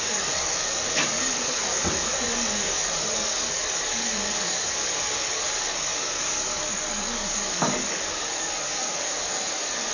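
Handheld electric hair dryer blowing steadily in a barber's hands, a constant rushing hiss, with a few brief clicks about half a second in, about one and a half seconds in and again about seven and a half seconds in.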